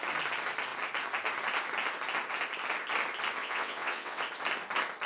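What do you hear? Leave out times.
Applause.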